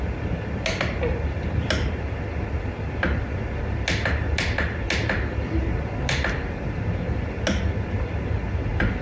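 Push buttons on an automatic chicken coop door's control panel clicking under a fingertip: about a dozen sharp, irregular clicks, several coming in quick pairs.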